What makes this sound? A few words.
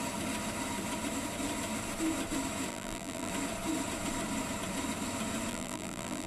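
band saw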